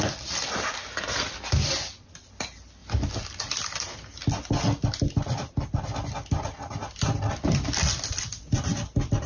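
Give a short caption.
Packaging rustling and crinkling in short, irregular bursts as a diamond-painting kit is handled and opened.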